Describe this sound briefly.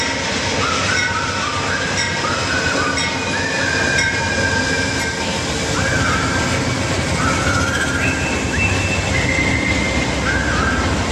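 Amtrak passenger train pulling into a station and braking to a stop.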